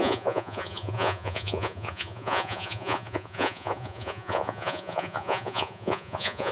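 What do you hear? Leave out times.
Close-miked eating by hand: chewing and crunching mouthfuls of soaked water rice (panta bhat) with fried sides, with wet squelching as fingers mix the rice on a steel plate. Frequent sharp, irregular mouth clicks, with one louder, longer burst late on.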